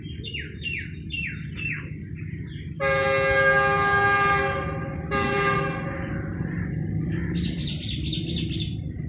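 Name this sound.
train horn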